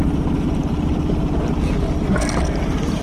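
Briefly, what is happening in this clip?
Steady low rumble aboard a small fishing boat.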